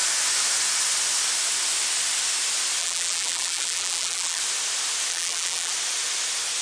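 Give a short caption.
Hot-air brush hair dryers (a Revlon One-Step Volumizer and a Dyson Airwrap with its smoothing brush) blowing air through hair: a steady rushing hiss.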